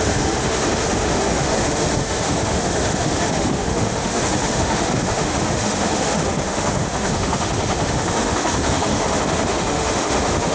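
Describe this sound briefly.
Steady running noise of a train hauled by two BR Standard Class 9F steam locomotives, heard from an open carriage window: wheels on the rails and rushing air.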